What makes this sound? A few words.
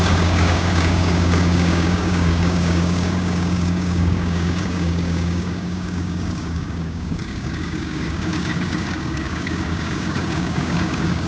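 combine harvester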